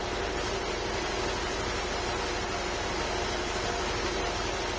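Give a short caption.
Quincy QR 325 reciprocating air compressor, fitted with an intake muffler, running steadily with a hum and a fast pulsing low rumble.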